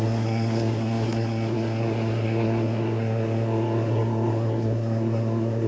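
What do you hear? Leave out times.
Steady in-cabin drone of a Pilatus PC-12 NG's PT6A-67P turboprop and propeller in flight: a deep, even hum under a wash of airflow noise.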